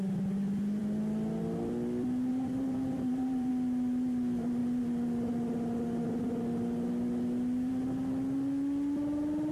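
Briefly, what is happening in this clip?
Motorcycle engine running at steady revs.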